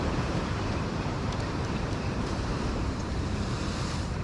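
Surf breaking and washing over the rocks of a jetty, a steady roar of water, with wind buffeting the microphone. The hiss of the water swells briefly about four seconds in.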